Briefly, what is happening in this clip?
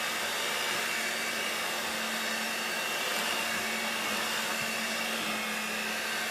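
Hamilton Beach electric hand mixer running steadily, its beaters mashing cooked potato chunks in a stainless steel pot: a constant motor hum with a higher whine above it.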